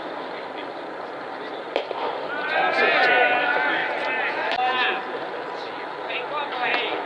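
Voices calling out across a ballfield, with two sharp cracks, one about one and a half seconds in and one about four and a half seconds in.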